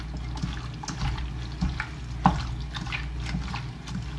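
A hand tossing raw smelt through beaten egg in a bowl: soft, wet squelching with light taps against the bowl, one a little sharper about halfway through.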